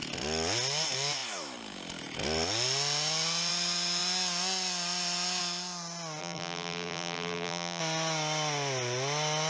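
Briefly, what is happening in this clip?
Stihl MS 362 two-stroke chainsaw with a 50 cm bar sawing into a spruce trunk at full throttle, the engine pitch dropping and wavering under load through long cuts.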